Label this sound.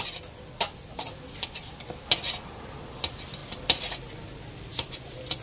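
spatula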